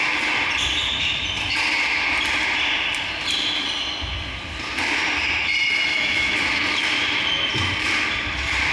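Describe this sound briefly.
Squash rally: the ball smacks off rackets, walls and the wooden floor in a run of sharp knocks, mixed with short squeaks of court shoes on the floor.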